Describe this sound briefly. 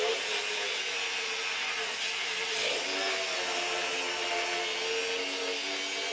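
Hercules HCB61P 20V brushless angle grinder cutting 1-inch rebar with a cutoff wheel: steady motor whine over an abrasive grinding hiss, the pitch dipping and recovering as the wheel bites into the steel. The motor keeps powering through the cut without stalling.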